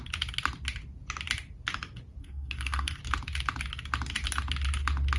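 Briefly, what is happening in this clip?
Typing on a QK80 custom mechanical keyboard with a hard-mounted aluminium plate, no foam, lubed Blue Bonnet switches and GMK Space Cadet keycaps: a fast, steady clatter of keystrokes broken by a few brief pauses.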